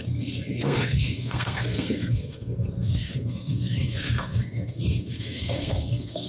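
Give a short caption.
A person chewing a mouthful of sandwich close to the microphone, with soft wet mouth sounds and a few light taps and knocks.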